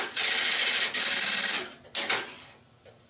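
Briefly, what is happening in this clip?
Western Electric Strowger step-by-step line finder switches stepping, a loud, fast mechanical clatter from their magnet-driven shafts and wipers. It comes in long runs that stop briefly several times.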